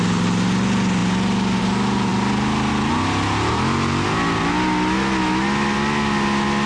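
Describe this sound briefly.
Pulling tractor's V8 engine running loudly, heard from the driver's seat: a steady low idle with a couple of small rises in pitch.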